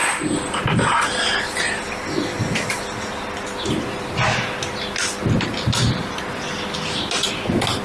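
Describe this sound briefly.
A small metal pry tool clicking and scraping against the cover over an iPad Pro 10.5's logic board as the cover is pried up and lifted off. The clicks are irregular.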